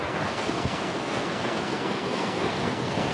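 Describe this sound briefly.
Swollen, fast-flowing river rushing and churning over the bank, a steady noise of turbulent water.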